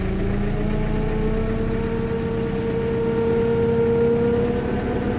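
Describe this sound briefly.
Kubota M126GX tractor's four-cylinder turbo diesel running under way.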